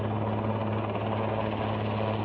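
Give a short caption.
Helicopter hovering, a steady drone with a low, even hum.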